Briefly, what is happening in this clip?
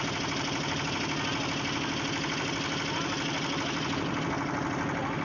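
Motorboat engine running steadily, a dense, even rapid chugging with a steady low hum.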